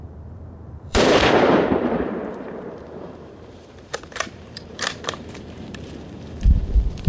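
A single deer-rifle shot about a second in, its report echoing away over about two seconds. It is followed by a few short sharp clicks and, near the end, some low thumps.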